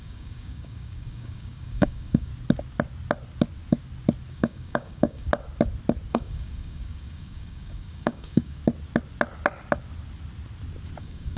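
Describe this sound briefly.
Toothed plastic meat-tenderizer mallet pounding thin slices of raw meat on a wooden cutting board: rapid, evenly spaced knocks in runs with short pauses between them.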